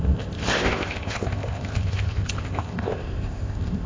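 A net of bream tipped into the river: a sudden splash about a second in, then water pouring and dribbling through the mesh with small splashes as the fish go back.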